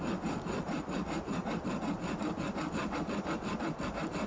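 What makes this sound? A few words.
saw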